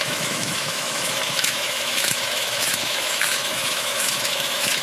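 Hand pepper mill being twisted to grind peppercorns: a continuous gritty ratcheting crunch, over food sizzling in the pot below.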